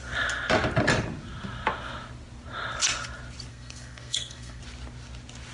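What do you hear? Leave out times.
Handling noise from a small lip colour tube and other items close to the microphone: scattered clicks and knocks.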